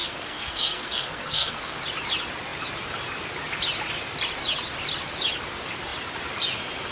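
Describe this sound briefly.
Forest ambience: many short bird chirps and calls scattered throughout, over a steady faint hiss.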